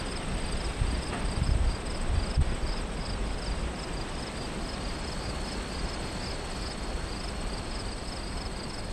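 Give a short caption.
Field insects calling.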